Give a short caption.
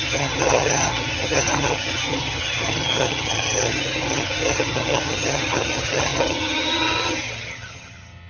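Sabichi electric hand mixer running steadily with a motor whine, its beaters knocking against the glass bowl as they work crumbly butter-cookie dough.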